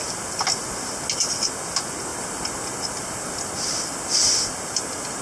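Small, sharp metal clicks and light rubbing from handling a closed Italian stiletto automatic knife's metal bolster and crossguard. A quick cluster of clicks comes about a half to one and a half seconds in, two soft scraping swells past the middle, and a couple more clicks near the end.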